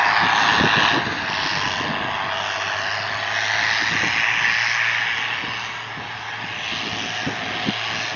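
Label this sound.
tractor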